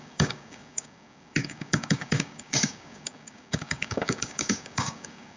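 Typing on a computer keyboard: irregular runs of keystroke clicks with short pauses between them, including a gap of about half a second a second in.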